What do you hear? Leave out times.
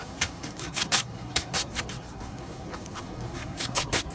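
Kitchen knife chopping curly parsley on a plastic cutting board.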